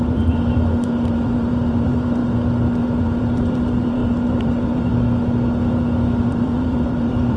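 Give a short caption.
Sharp, scattered clicks of a female northern cardinal cracking sunflower seeds at a window feeder.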